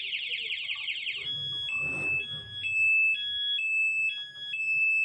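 Aftermarket motorcycle alarm siren going off on a Honda Beat, set off by switching on the ignition while the alarm is armed. It begins with a fast up-and-down warbling wail, then changes about one and a half seconds in to a two-tone high-low alternation, roughly two changes a second, and stops just before the end.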